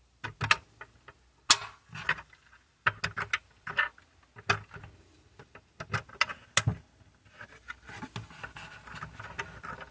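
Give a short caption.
Handling noise from a 1/24 die-cast metal model car: irregular clicks, taps and light rattles as its opening doors and body are worked by hand.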